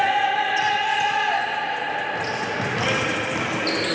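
Basketball dribbled on a hardwood gym floor, bouncing repeatedly and echoing in the hall. Over about the first second and a half a long held pitched tone sounds above the bouncing.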